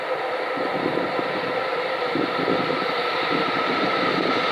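EF66 100-series electric locomotive hauling a container freight train, approaching on a curve: its running noise grows steadily louder, with a steady whine.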